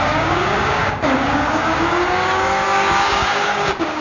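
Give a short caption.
Chevrolet Corvette C7's V8 accelerating hard down a drag strip, its pitch climbing.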